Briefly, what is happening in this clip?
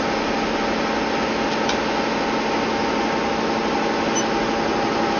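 Haas TL-15 CNC lathe running under power: a steady machine hum with a constant whine.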